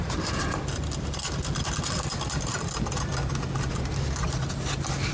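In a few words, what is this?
small hardware handling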